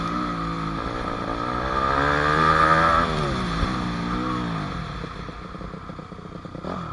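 2006 Yamaha 250F dirt bike's four-stroke single-cylinder engine under a rider, revving up and down with the throttle, loudest about one and a half to two and a half seconds in. For the last couple of seconds it drops to low revs, with a few clattering knocks near the end.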